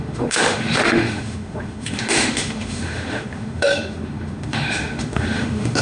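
Two people drinking water from plastic bottles: a string of short gulps and burps, each sound separate, spread a second or so apart.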